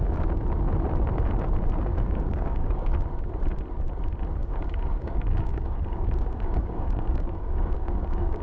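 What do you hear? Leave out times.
Wind rushing over a bike-mounted camera's microphone at racing speed, with the hiss of bicycle tyres on a wet road and frequent small rattling clicks.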